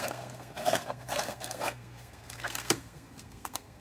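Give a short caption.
Trading-card foil pack wrappers and a cardboard box being handled and torn open.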